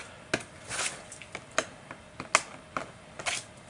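A cloth being wiped over a carbon-fibre wing panel in short strokes, heard as about seven quick swishes and light taps, roughly two a second.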